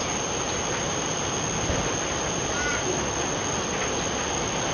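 A steady, high-pitched insect drone over a faint even hiss of outdoor background noise.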